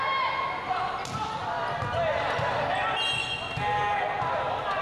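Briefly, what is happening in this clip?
Volleyball players shouting and calling to each other during a rally.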